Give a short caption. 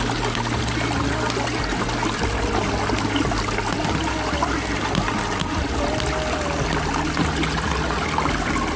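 Stream running steadily, with scattered sharp pops from a small kindling fire crackling as it catches.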